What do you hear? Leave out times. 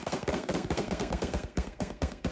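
AR-15-style rifles firing.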